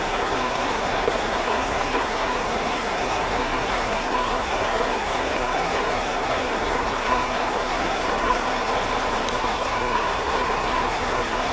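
Caterpillar 972H wheel loader's Cat C13 six-cylinder diesel running steadily at idle, heard from inside the cab, with a constant high whine over the engine noise.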